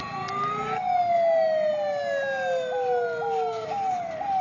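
Fire engine sirens. One cycles in a fast yelp, about two sweeps a second. Over it, a long wailing tone slowly falls in pitch and fades out about three and a half seconds in.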